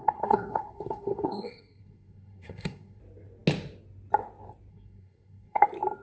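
Handling noises on a lab bench: a rapid crackle for about two seconds, then a few separate clicks and knocks of a plastic reagent bottle and a glass beaker being set down and picked up, the sharpest knock about three seconds in.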